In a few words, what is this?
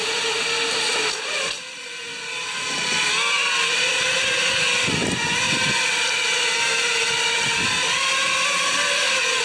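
quadcopter drone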